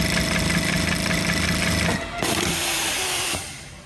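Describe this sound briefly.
DUMA DM1969 single-needle industrial sewing machine.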